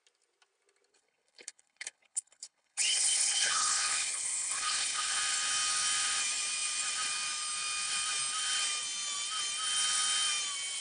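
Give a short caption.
Scattered knocks and clatters of workshop setup.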